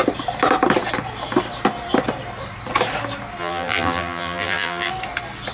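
A run of light clicks and knocks, hard objects being handled, with a quick rattle of clicks about half a second in.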